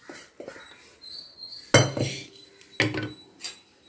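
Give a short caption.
Knocks and clinks of a pressure cooker against a steel serving bowl as thick dal is tipped out and scraped from the cooker with a wooden spatula.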